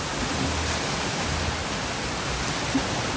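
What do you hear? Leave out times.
Steady loud hiss of a rain squall on a sailing catamaran: driving rain and wind, with white water rushing past the hull and a couple of sharp thumps.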